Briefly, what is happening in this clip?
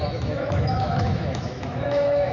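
Basketball game in a gymnasium: a ball bouncing on a hardwood court and sneakers giving short high squeaks, echoing in the large hall over players' calls and spectator chatter.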